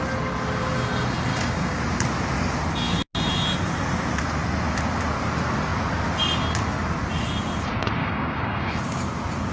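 Steady outdoor background noise with the even, hissing character of distant traffic, with a few faint short high squeaks and light taps. The sound cuts out completely for an instant about three seconds in.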